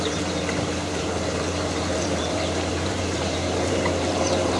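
Water lapping and moving in the crocodile pool over a constant low hum.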